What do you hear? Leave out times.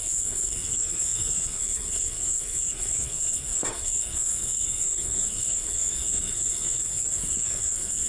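Chorus of night insects: a steady, high-pitched, rapidly pulsing trill that runs on without a break.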